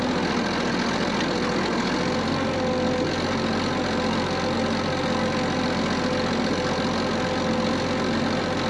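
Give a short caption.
Caterpillar D6 crawler dozer's diesel engine running steadily as the dozer is driven, heard from the operator's seat.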